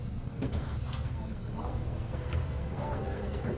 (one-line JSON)
{"title": "neoscenes: 433 bus from Millers Point", "date": "2010-09-12 08:22:00", "latitude": "-33.86", "longitude": "151.21", "altitude": "65", "timezone": "Australia/Sydney"}